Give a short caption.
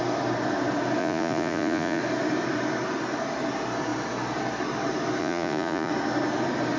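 Hoover Elite upright vacuum cleaner, fitted with an Elite Supreme motor, running steadily while it is pushed over carpet. Its rush of air carries a thin steady whine.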